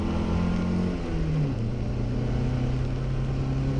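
Chevrolet Omega Suprema's engine running under throttle, heard from inside the cabin. Its note rises a little, drops sharply about one and a half seconds in, then holds steady at a lower pitch.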